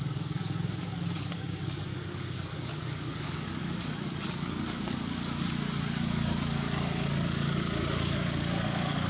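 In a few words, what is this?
vehicle engine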